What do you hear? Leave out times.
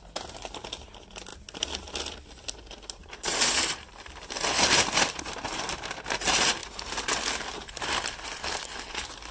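Brown paper grocery bags being crumpled and torn apart by hand: a steady crackle of paper.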